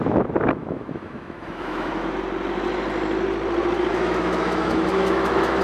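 A van's engine coming up from behind and passing close alongside a bicycle. It is a steady engine note that grows louder from about one and a half seconds in, with rough wind noise on the microphone at the start.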